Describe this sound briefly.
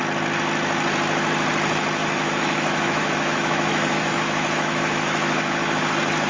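Early-1900s belt-driven shingle mill running steadily: a loud, even machine hum and rush from the spinning saw and its drive.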